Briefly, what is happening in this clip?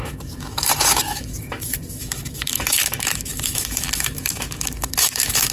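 A baseball card pack's wrapper being torn open and crinkled by hand: a ragged run of tearing and crackling with a couple of sharper rips.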